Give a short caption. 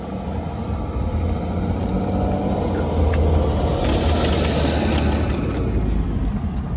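A passing road vehicle heard from inside a parked car.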